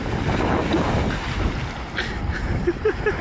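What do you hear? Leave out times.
Wind buffeting the microphone over breaking surf, with splashing as a bicycle and its rider plunge into the shallow sea.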